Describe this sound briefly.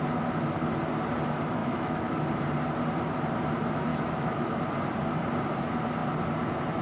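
Steady mechanical hum and whir of running equipment, even throughout.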